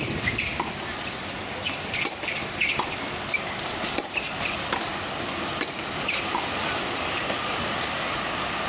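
Tennis balls struck back and forth with rackets on a hard court: sharp pops of strings and bounces about once or twice a second, thinning out about two-thirds of the way through. Under them runs a steady murmur of crowd chatter.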